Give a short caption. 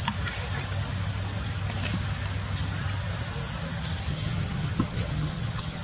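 A continuous, high-pitched chorus of insects drones steadily.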